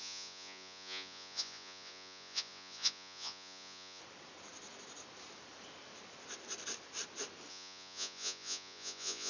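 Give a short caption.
Pencil scratching across drawing paper in quick short strokes, coming in two busy spells.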